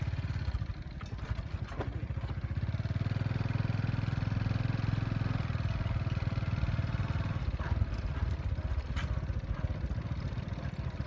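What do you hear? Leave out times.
Small motorcycle engine running steadily while riding along a rough dirt track.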